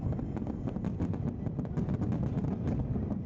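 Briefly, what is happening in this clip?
Fireworks display going off: a dense, continuous rumble of shell bursts with many sharp crackles and pops.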